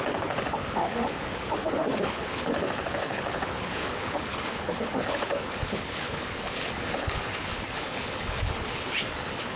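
Chickens clucking quietly in short runs of clucks, bunched mostly in the first half, over faint outdoor background noise.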